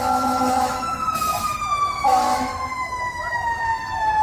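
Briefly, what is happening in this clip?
Fire truck's siren winding down.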